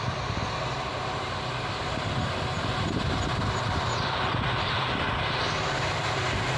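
EMD-built WDP4B diesel locomotive approaching under power, its two-stroke 16-cylinder engine humming over the rumble of the train, growing steadily louder.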